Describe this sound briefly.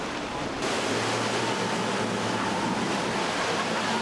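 Rushing surf and waves breaking, with the spray of a boat hull slamming through rough chop.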